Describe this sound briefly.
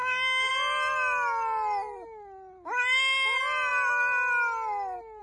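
Two domestic cats in a face-off, yowling.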